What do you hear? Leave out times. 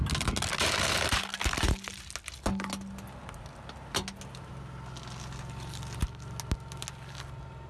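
A car tyre slowly rolling over and crushing objects.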